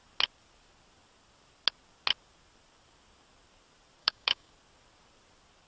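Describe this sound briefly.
Computer mouse button clicks: about a dozen short, sharp clicks at irregular intervals, several coming in quick pairs.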